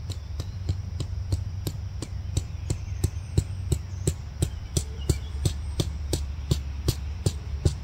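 A mallet pounding a tent stake into the ground: short, sharp knocks at an even pace of about three a second, over a steady low hum.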